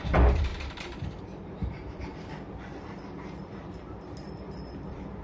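A pet dog: one loud sharp yelp about half a second in, then faint high-pitched whining.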